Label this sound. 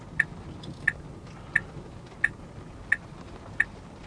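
turn signal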